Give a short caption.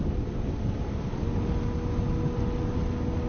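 Riamar 515 speedboat running fast: heavy wind buffeting on the microphone over a steady engine hum and the rush of the hull through the water.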